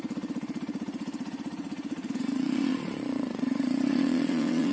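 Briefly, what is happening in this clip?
Yamaha FZ-X's 149 cc air-cooled single-cylinder engine running at a steady idle.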